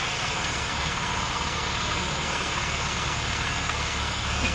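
1995 Rover Mini Mayfair's 1275 cc A-series engine idling with a steady low hum.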